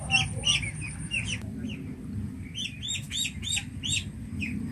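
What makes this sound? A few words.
bird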